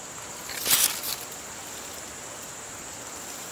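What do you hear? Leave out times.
Outdoor nature ambience: a steady high-pitched insect drone over a soft hiss.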